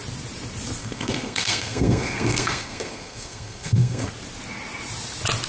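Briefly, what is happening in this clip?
Hands handling a crochet bag and metal crochet hook: scattered soft rustles of cotton cord, with a few light clicks and knocks.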